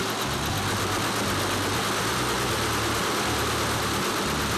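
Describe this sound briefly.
Richpeace multi-head computerized embroidery machine running, its needles stitching through padded quilted fabric: a loud, steady mechanical noise with a low hum underneath.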